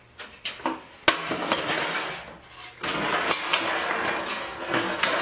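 Steel frame and thin sheet metal being handled on a workbench: metal clanks and clatter, with a sharp clank about a second in, then rattling, scraping sheet metal.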